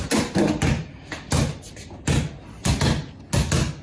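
Two basketballs being dribbled on a hard tiled floor: sharp, uneven bounces, two or three a second, each with a short echo off the room.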